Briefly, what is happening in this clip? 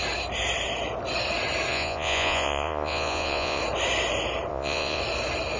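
Heavy, rhythmic breathing through an oxygen mask.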